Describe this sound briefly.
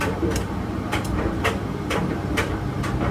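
Hoover WDYN 11746 PG8 washer-dryer on a low-temperature drying cycle, its drum tumbling a load of shirts and sweaters.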